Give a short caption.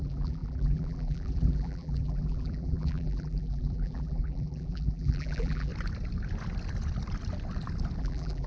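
Wind buffeting the microphone: a steady low rumble, with faint scattered ticks above it.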